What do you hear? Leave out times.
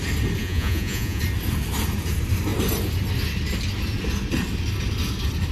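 Freight train cars (boxcars, a tank car and gondolas) rolling past on the rails, a steady rumble of wheels on track that eases off slowly.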